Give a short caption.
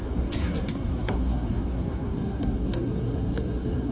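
Scratchy rustling and light clicks of brass cartridge cases being handled at a reloading bench.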